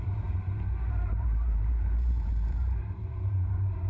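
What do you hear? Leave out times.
BMW E46 330i's inline-six engine driven hard on a race track, heard from inside the cabin over a loud, deep drone. Its revs climb and drop repeatedly through the lap.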